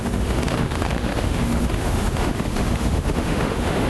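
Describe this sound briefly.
DJI F550 hexacopter in flight heard from its onboard GoPro: a loud, steady rumble of propeller wash and wind on the microphone.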